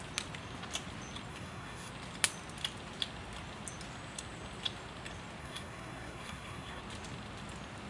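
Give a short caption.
Wood fire crackling under a cooking stone.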